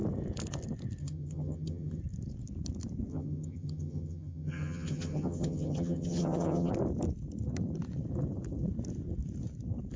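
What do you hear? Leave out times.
Outdoor wind rumbling on a handheld phone microphone, with scattered crunching clicks and handling noise as the camera moves over rough lava.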